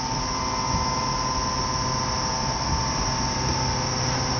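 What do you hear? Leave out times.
Steady background hum made of a high whine, a middle tone and a low drone over an even hiss.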